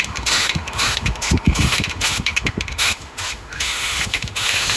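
Aerosol spray paint can hissing in about five short bursts as black paint is sprayed onto the truck bed's metal side, with a few low knocks from handling in between.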